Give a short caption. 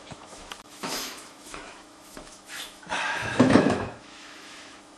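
Scattered household knocks and bumps of doors and cupboards opening and closing.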